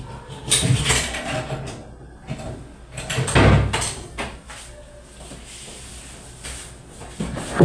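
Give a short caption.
Someone rummaging for an item: drawers or cupboard doors opening and shutting.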